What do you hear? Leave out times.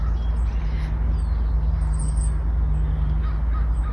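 Outdoor birds calling now and then, with short runs of quick repeated notes, over a steady low rumble.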